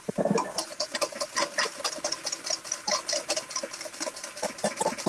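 Wire whisk beating egg yolks in a stainless steel bowl, making quick, regular clicks of the wires against the metal as the sabayon base for hollandaise is cooked. One louder knock comes near the end.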